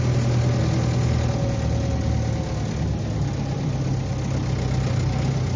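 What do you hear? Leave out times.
Farm machine's engine running steadily with a low, even hum, its pitch shifting slightly a couple of times.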